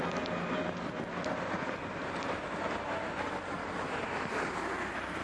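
Steady city street traffic noise from vehicles running along a wide multi-lane road.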